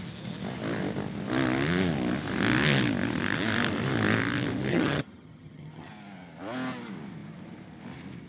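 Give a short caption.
Two-stroke off-road motorcycle engines revving, their pitch rising and falling as they are ridden hard.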